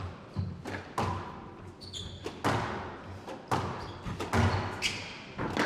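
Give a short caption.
A squash rally.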